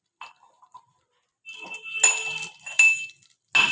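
Whole garam masala being crushed by hand: a few faint clicks, then clinking and knocking with a high ringing ping. Near the end this turns into sharp pounding strokes about two a second.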